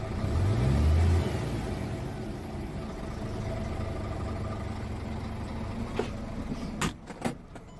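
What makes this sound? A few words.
truck engine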